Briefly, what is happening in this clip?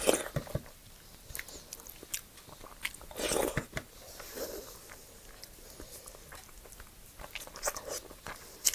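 Close-up eating sounds: biting and chewing mouthfuls of rice and chicken curry eaten by hand, heard as irregular mouth clicks, a few louder than the rest.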